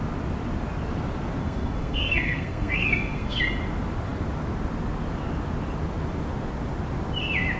Middlesex Fells Reservation, Medford, MA, USA - Birds
Bird call to another distant bird. The hum of the highway I-93.